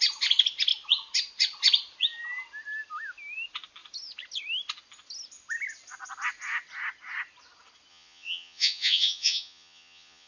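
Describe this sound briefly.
White-rumped shama singing: a varied run of clear whistles and gliding notes mixed with rapid buzzy trills, in phrases broken by short pauses.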